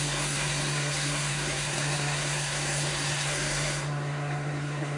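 Long drag on a Theseus rebuildable dripping atomizer firing a 0.2-ohm nichrome alien coil at 60 watts: a steady hiss of air drawn through the atomizer with the coil firing, which stops about four seconds in.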